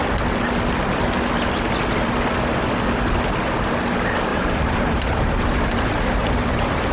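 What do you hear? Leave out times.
Steady outdoor background noise from a pond-side wildlife camera's microphone: a low rumble and hiss with a faint steady hum underneath, and a few faint ticks.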